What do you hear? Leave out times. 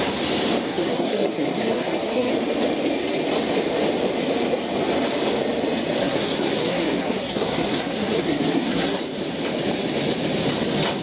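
Freight train cars rolling past: steady rolling noise of steel wheels on the rails, with scattered clicks of the wheels.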